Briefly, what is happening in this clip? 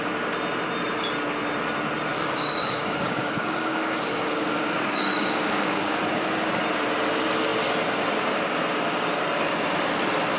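Boom crane truck running under load as it hoists a wooden hot tub: a steady engine and hydraulic drone with a few whining tones that drift slightly in pitch.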